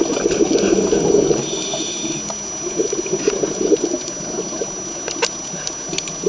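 Muffled underwater sound picked up by a camera in a waterproof housing: bubbling, crackling water noise with a few sharp clicks, the loudest about five seconds in, over a faint steady high whine.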